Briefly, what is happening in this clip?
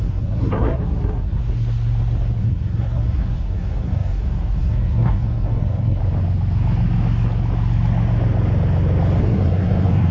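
Sportfishing boat's engine running steadily, with wind noise on the microphone.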